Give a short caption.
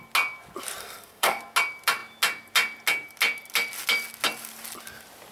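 Hammer tapping the swingarm pivot bolt through the frame of a Yamaha XT660R.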